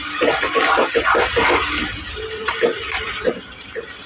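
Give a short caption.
Mutton brain frying in oil with onions in a metal wok: a steady watery sizzle while a steel spoon stirs it, scraping and clicking against the pan now and then.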